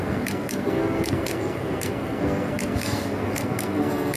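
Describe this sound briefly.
Small scissors snipping.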